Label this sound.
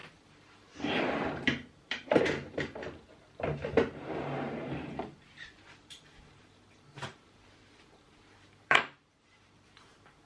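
pot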